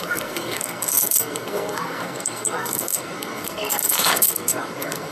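A heavy metal chain necklace clinking and jingling as it is handled, in a few short bursts.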